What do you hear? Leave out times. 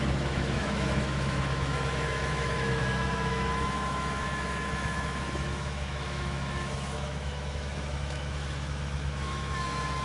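Diesel engine of a Kubota crawler combine harvester running steadily, with a wavering whine over the low engine note.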